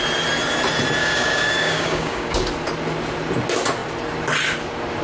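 Kitchen work at a pot: a steady high electric whine cuts off about one and a half seconds in, then a few sharp knocks and clatters.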